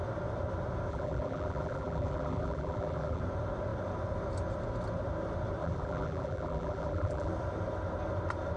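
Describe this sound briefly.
Steady drone of a fishing vessel's engines and machinery, a low hum under the rush of wind and rough sea, with a few faint clicks.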